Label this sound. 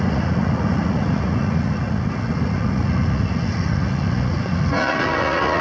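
train horn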